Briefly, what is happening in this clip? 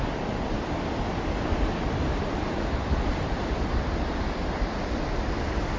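Sea surf washing on the beach, with wind buffeting the microphone and adding a low rumble.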